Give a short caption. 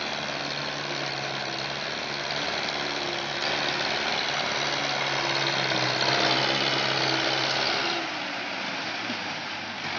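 Belarus tractor's diesel engine labouring with a knocking clatter as it hauls a heavily overloaded sugarcane trolley.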